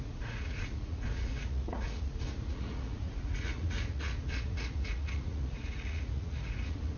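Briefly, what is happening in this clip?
A double-edge safety razor with a Rockwell blade scraping through lather and stubble on the neck, a faint crisp rasp of rapid short strokes coming in runs with brief pauses. It is a light-pressure pass against the grain.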